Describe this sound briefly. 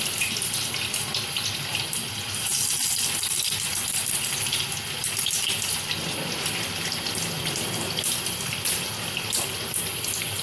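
Rice-and-potato patties shallow-frying in hot oil in a frying pan: a steady sizzle with crackling pops.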